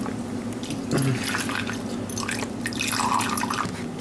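Liquid poured from a glass measuring cup into a plastic bottle, trickling and dripping in uneven spurts.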